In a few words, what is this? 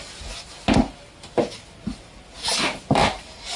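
footsteps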